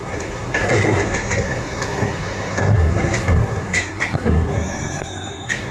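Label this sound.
garbage truck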